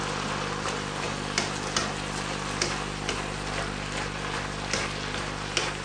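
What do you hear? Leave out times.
Mixed vegetables sizzling as they stir-fry in a hot frying pan, a steady sizzle with a few short sharp clicks scattered through it.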